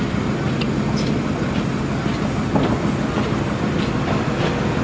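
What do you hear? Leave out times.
Steady low rumble of street traffic, a vehicle engine humming without letting up, with a few faint ticks.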